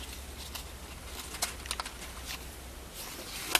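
Paper rustling and page turning as a small printed instruction booklet is handled. There is a rustle near the start and a sharp click with more rustling near the end.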